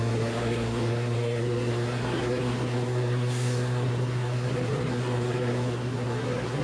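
Diesel engine of a Hino box truck running with a steady low drone as it climbs the hill road, mixed with road noise and motorcycle engines passing close by.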